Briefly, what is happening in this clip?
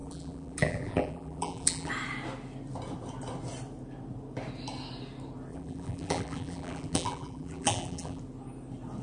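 Knives and forks clinking and scraping against dinner plates during a steak meal, in scattered irregular clicks, over a steady low hum.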